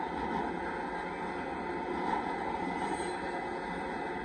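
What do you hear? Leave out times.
Union Pacific mixed freight train's cars rolling past at close range: a loud, steady rumble of wheels on rail.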